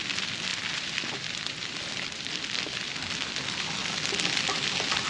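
Grass fire burning through dry broomsedge and leaf litter: a steady crackling hiss with many small pops.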